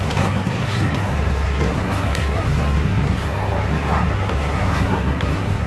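A spoon stirring sugar into a thick curry gravy in a pan, with a few light taps and scrapes over a steady low hum.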